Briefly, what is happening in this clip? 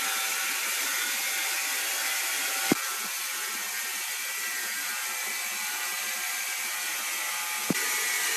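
Horizontal band sawmill cutting lengthwise through a large log: a steady mechanical whine over a hiss.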